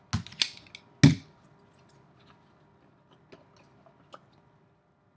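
Box cutter slicing the seal of a cardboard trading-card box, with a few sharp scraping clicks in the first second and a half. Faint taps and rustles follow as the box is pulled open and handled, and one louder click comes near the end.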